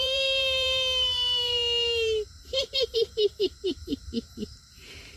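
A high-pitched voice holds one long, slightly wavering note for nearly three seconds. After a short pause it breaks into a quick giggling laugh of about ten short notes, each dropping in pitch.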